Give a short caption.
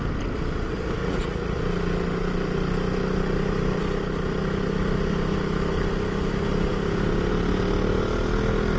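KTM Duke 200's single-cylinder engine and exhaust while riding. The engine note climbs and drops several times as the throttle is opened and closed.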